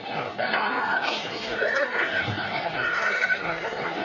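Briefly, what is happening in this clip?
Many overlapping voices chattering and calling out in a large gymnasium.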